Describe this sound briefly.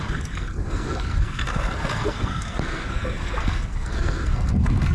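Wind buffeting the microphone over water lapping against a small boat's hull, with a few small clicks.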